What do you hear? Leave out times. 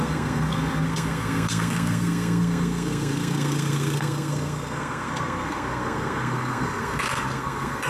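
A metal tool scraping and clicking against an aluminium pressure-cooker lid.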